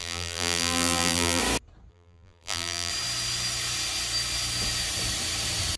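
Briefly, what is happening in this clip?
Cordless drill driving screws into a screen door frame: two runs of the motor.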